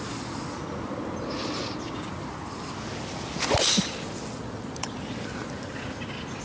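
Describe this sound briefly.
A golf club strikes a ball off the tee.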